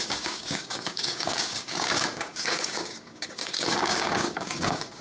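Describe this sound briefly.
Paper and cardboard packaging rustling and crinkling in irregular bursts as a box flap is opened and folded paper instruction sheets are pulled out and unfolded.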